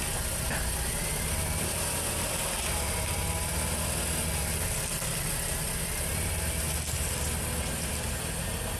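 A car engine idling steadily, a low even hum, with a couple of faint clicks over it.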